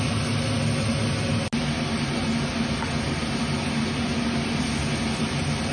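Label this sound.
deep frying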